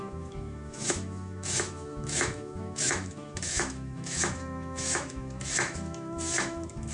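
Chef's knife slicing an onion into half-rings on a wooden cutting board: about ten even cuts, roughly one every two-thirds of a second, starting about half a second in.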